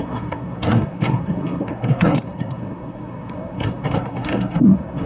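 Typing on a computer keyboard: an irregular run of faint key clicks, the loudest about five seconds in.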